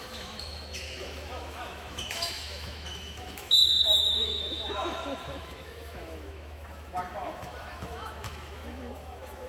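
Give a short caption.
Basketball game in a gym: a ball bouncing on the hardwood floor and players' and spectators' voices echoing in the hall, with a steady low hum beneath.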